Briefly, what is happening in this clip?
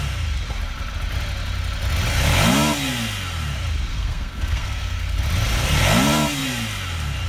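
2018 Ducati Monster 797's air-cooled L-twin idling steadily.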